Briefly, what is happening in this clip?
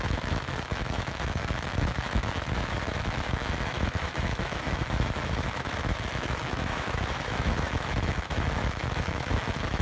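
Long hanging strings of Chinese firecrackers going off, a dense unbroken rattle of rapid bangs and cracks that holds steady and loud throughout.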